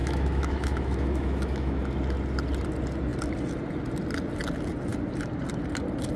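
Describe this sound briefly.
Young raccoons chewing and crunching scattered dry food bits on rock: a steady patter of small crunches.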